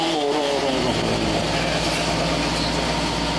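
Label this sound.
motor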